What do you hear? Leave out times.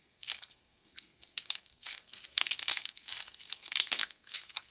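Slime being squeezed and worked by hand, giving clusters of sharp crackling clicks and pops, with quieter pauses between the bursts.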